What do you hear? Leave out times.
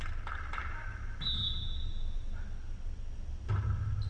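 A volleyball being struck several times in a sharp, quick series of hits.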